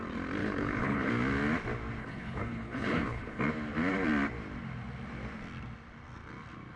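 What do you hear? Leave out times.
Motocross bike engine at race pace, revving up and easing off again and again, with four louder surges. Sharp knocks and clatter from the bike running over the rough dirt track come in between.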